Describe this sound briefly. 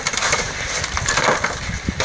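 Manual sand-mining work with hand tools: irregular scrapes, knocks and rattles of shovels, a wire sieve and stones against steel wheelbarrows.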